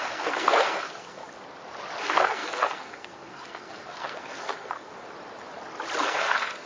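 Water ambience laid over the end screen: washes of water noise that swell and fade about every two seconds.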